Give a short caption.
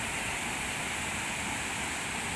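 Waterfall rushing steadily as two cascades pour into a rock pool.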